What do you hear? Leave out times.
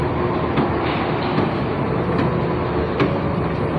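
Steady indoor ambient rumble of a large shopping mall.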